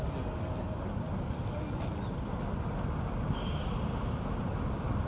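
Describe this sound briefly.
Diesel engine of a MÁV Class M44 switcher locomotive, number 449 024, running with a steady low rumble close by.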